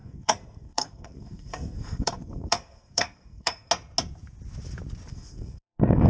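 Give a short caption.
Ratchet wrench being worked on a bolt under the car.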